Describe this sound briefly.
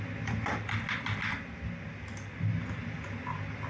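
Clicking of a computer mouse and keyboard at a desk: scattered single clicks.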